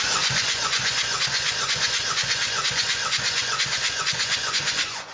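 Starter cranking a Ford Mondeo IV 2.0-litre turbodiesel engine for about five seconds, with an even pulsing as the pistons come up on compression, then it stops. This is a compression test on the first cylinder, the gauge climbing to about 28 kg/cm².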